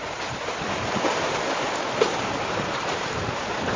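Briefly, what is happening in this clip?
Waves washing and wind buffeting the microphone, the noise swelling and easing, with a few sharp clicks.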